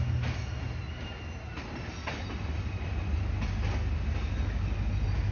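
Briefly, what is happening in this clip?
Diesel passenger train passing slowly underneath: a steady low engine rumble with its wheels clicking over rail joints and briefly squealing.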